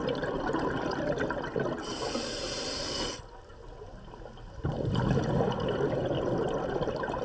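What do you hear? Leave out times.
Scuba diver breathing through a regulator underwater.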